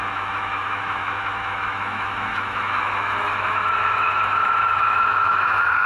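H0-scale model freight wagons rolling along the track with a steady rushing rattle. From about three and a half seconds in, the model locomotive's whine rises slowly in pitch and grows louder as it draws near.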